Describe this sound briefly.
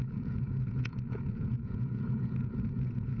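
Steady rumble and wind noise on a moving action camera riding along a sandy dirt singletrack, with scattered sharp knocks and rattles from bumps in the trail.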